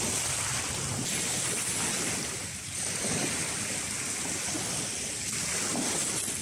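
Small waves breaking and washing over a shingle beach: a steady wash of surf that swells and ebbs.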